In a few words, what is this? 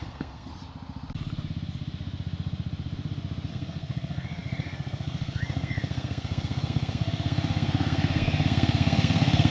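motorcycle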